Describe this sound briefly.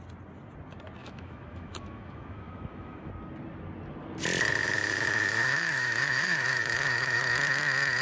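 Small nitro glow engine of a Traxxas Nitro 4-Tec RC car screaming at high revs during a three-quarter-throttle speed run.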